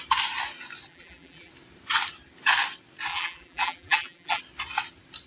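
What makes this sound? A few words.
corn chip crumbs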